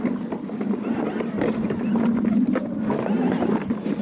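Electric mountain bike ridden over a rocky, rooted trail: a steady low hum from the drive under an irregular clatter of knocks and rattles as the tyres and frame hit stones.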